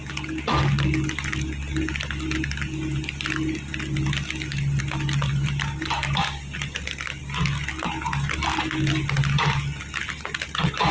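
SDLG mini excavator's diesel engine running in a low steady hum, with scattered cracks and clatters as the bucket digs into soil and tears out roots.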